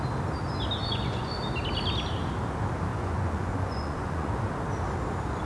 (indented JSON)
{
  "title": "Leigh Woods National Nature Reserve, Bristol, UK - Birdcalls after the rain",
  "date": "2015-02-13 16:50:00",
  "description": "This recording was taken on a raised embankment that used to be part of an iron age hill fort, so I was almost level with the tree canopy.\nAs well as the birds you can hear the drone of traffic on the road in the nearby gorge, and at around 2 mins some people jog past on the path to the left.\n(rec. zoom H4n)",
  "latitude": "51.46",
  "longitude": "-2.64",
  "altitude": "108",
  "timezone": "Europe/London"
}